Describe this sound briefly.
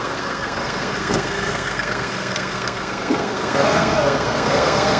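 Kioti compact tractor's diesel engine running steadily while it carries a heavy grapple load of logs.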